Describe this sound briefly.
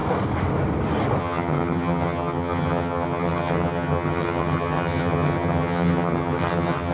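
Passenger train running at speed over a steel truss bridge, heard from a carriage window: a loud, steady rumble of wheels on the rails.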